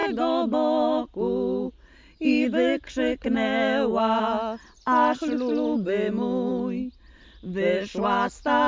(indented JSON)
{
  "title": "Loryniec - Piosenka O jak mi teskno",
  "date": "2014-07-20 12:26:00",
  "description": "Piosenka nagrana w ramach projektu : \"Dźwiękohistorie. Badania nad pamięcią dźwiękową Kaszubów\".",
  "latitude": "54.05",
  "longitude": "17.89",
  "altitude": "138",
  "timezone": "Europe/Warsaw"
}